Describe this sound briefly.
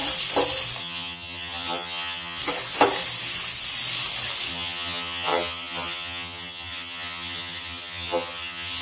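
Pork, onion and tomato sizzling in oil in a nonstick wok: a steady hiss, with the spatula scraping and tapping the pan now and then as it stirs.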